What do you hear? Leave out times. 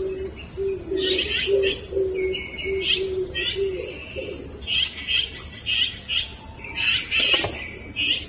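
Outdoor insect chorus, a steady high trilling of crickets or cicadas, with birds chirping repeatedly throughout.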